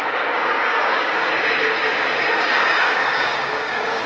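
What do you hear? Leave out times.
Boeing 767-300ER's twin GE CF6 jet engines during the landing roll just after touchdown.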